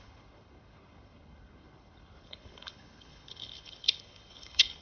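Water starting to flow through a Dole 3/4 GPM flow control valve on a riser pipe: from about halfway in, a hiss of spraying water builds as the jet shoots up, broken by a few sharp pops, the loudest two near the end.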